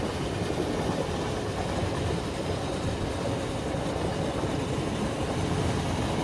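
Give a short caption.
Passenger train running along the rails, heard from inside a carriage.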